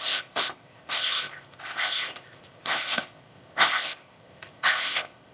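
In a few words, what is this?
knife cutting paper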